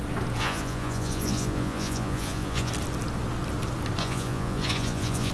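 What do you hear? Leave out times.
Silicone basting brush dabbing barbecue sauce onto cooked beef ribs, making soft, wet, sticky strokes.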